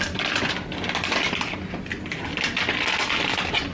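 Thick plastic-foil MRE food pouch crinkling and crackling in irregular bursts as it is torn and peeled apart by hand.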